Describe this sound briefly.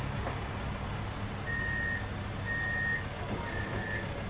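Pesa Swing tram door warning: a steady high beep.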